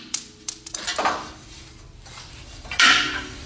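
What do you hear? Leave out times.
Hand hammer striking metal on a bare steel truck frame.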